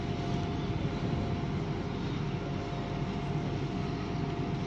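Diesel multiple unit's engines running steadily, a low rumble with a steady whine over it.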